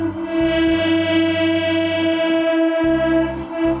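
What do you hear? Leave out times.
Electric multiple unit (EMU) local train sounding its horn in one long held blast as it approaches and passes.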